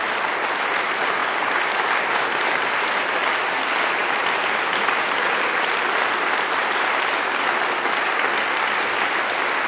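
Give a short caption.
A large seated audience applauding steadily, dense even clapping with no break.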